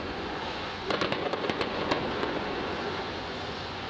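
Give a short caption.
Aerial fireworks display.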